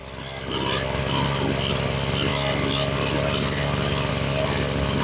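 Maruyama BIG M KC20NX brush cutter's small petrol engine running at idle while its idle speed, set a little high, is adjusted with a screwdriver at the carburettor. It gets louder about half a second in, then runs steadily.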